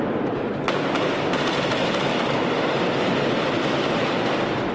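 Police gunfire and stun grenades: a sharp bang about a second in, then a dense, continuous rattle of rapid shots and bangs.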